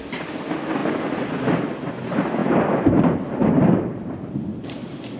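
Rolling thunder from an approaching afternoon thunderstorm, a dense rumble that swells to its loudest about two to four seconds in, with a hiss of rain above it.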